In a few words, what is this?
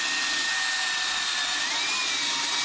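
cordless drill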